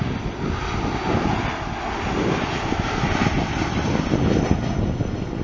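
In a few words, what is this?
jet airliner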